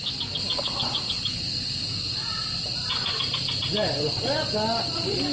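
Night insect chorus: a steady high-pitched trill, with bursts of rapid chirps at about eight a second near the start and again around the middle. Lower sounds that rise and fall in pitch join about four seconds in.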